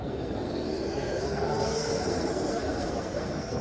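E-flite ViperJet's 90 mm electric ducted fan spooling up for a touch-and-go takeoff roll: a whine that rises in pitch over the first couple of seconds, then holds steady at power.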